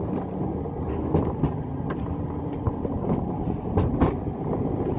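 Alpine mountain coaster cart rolling down its steel monorail track: a steady rumble from the wheels running on the rail, with a few sharp clicks along the way.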